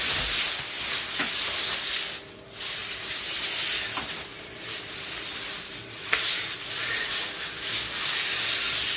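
Rustling and swishing of a nylon puffer jacket as it is swung over the head and pulled into place, with a couple of small clicks.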